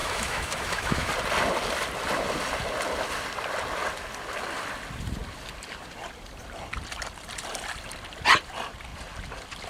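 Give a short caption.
A dog barking repeatedly.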